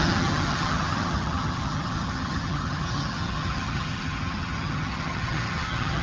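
Yellow ex-school bus passing close by: its engine and tyres are loudest at first, then fade over about two seconds as it moves away. A steady low hum of road noise follows.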